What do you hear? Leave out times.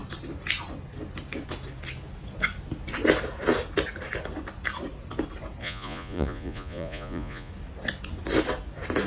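Close-up mouth sounds of eating soft skewered food, wide noodles and braised mushrooms: wet chewing, smacking and biting, many short irregular clicks.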